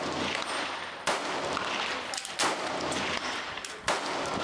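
Three rifle shots from a scoped AR-style rifle, most likely a Stag Arms Model 8, each a sharp crack with a short echo after it, fired about a second and a half apart at steel targets.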